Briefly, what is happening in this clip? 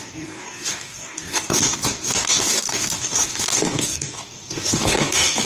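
Cardboard shipping box being opened by hand: flaps pulled open and a smaller cardboard box slid out. Irregular scraping and rustling of cardboard with scattered knocks.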